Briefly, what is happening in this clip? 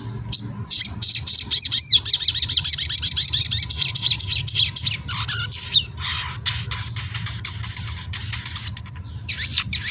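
Sogon songbird singing in its cage: sharp high chirps broken by fast trilling runs.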